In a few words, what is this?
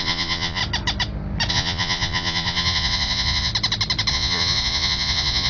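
dollarbird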